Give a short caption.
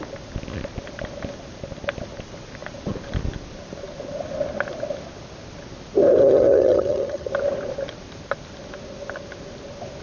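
Muffled underwater sound from a camera in a waterproof housing while swimming over a reef: a steady low hum, swelling several times into louder muffled whooshes of moving water, with scattered faint clicks.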